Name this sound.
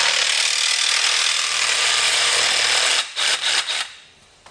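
reciprocating saw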